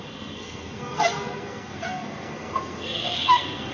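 Whiteboard marker squeaking and scratching against the board as digits are written: four short squeaks about a second apart, the loudest near the end.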